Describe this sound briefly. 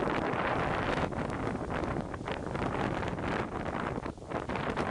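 Wind buffeting the microphone: a loud, continuous rumble that rises and falls unevenly in gusts.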